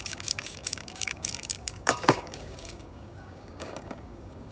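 Aerosol spray paint can sprayed in quick short bursts, several a second. About one and a half seconds in come two loud knocks, and then the spraying stops.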